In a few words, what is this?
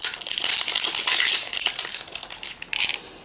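plastic bag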